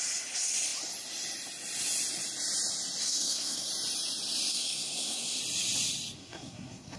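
Narrow-gauge steam locomotive Urskog hissing loudly as it vents steam low at its cylinders, in uneven surges, cutting off abruptly about six seconds in. After that only the quieter rumble of the carriages rolling over the crossing remains, with a few faint clicks.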